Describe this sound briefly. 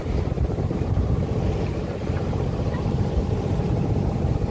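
Wind buffeting the microphone in gusts, over water rushing along the hull of a sailing ketch under way in choppy seas.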